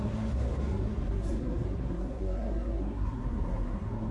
Oude Kerk, Zoetermeer
church organ, traffic
Zoetermeer, The Netherlands, 13 October 2010